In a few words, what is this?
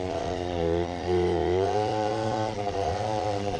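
mini bike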